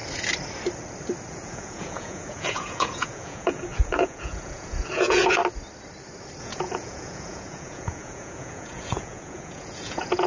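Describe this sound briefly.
Kitchen knife slicing a red onion by hand, irregular crisp cuts and small clicks.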